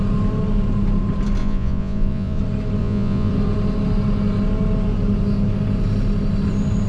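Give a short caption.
JCB 48Z-1 mini excavator's diesel engine running steadily under load, heard from inside the cab, with a whine that wavers in pitch and comes and goes as the hydraulics are worked. A few short knocks now and then.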